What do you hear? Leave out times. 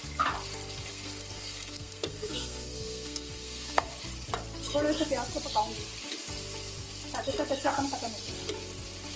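Sliced onions frying in oil in a metal pot, sizzling steadily, while a metal spoon stirs them with clicks and scrapes against the pot.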